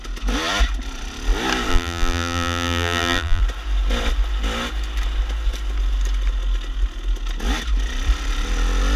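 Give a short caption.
KTM enduro dirt bike engine revving up and down again and again as the rider works the throttle through tight single-track, over a heavy low rumble. A few sharp knocks from the bike clattering over the trail.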